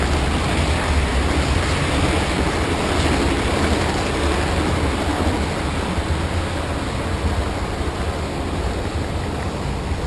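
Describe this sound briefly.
Model double-stack container train rolling past at close range, its wheels making a steady rumbling rush on the rails that slowly fades as the last cars go by.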